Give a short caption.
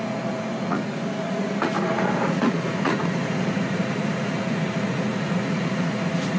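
Ninja Foodi XL grill's fan running with a steady hum after preheating.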